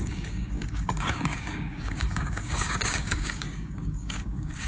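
Soft, scattered rustling of paper banknotes and crinkling of a clear plastic zipper pouch as cash is handled and slipped into a budget binder, with a few light clicks.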